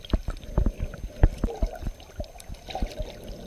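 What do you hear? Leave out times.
Underwater water noise.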